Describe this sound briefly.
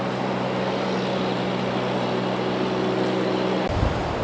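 Fast-flowing floodwater rushing across a street: a steady, even rush of moving water.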